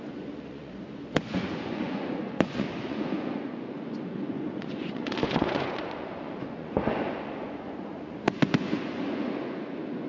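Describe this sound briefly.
Aerial fireworks shells bursting overhead.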